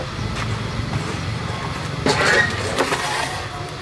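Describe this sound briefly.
Handling noises from bowls and utensils being put down on a wooden table: a sharp click early on, a few light knocks.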